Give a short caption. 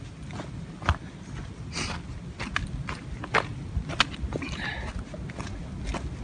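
Footsteps crunching and crackling through dry fallen leaves on a forest trail, an irregular run of sharp crunches.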